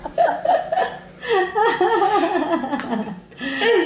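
People laughing and chuckling in several short bouts, with a few words mixed in.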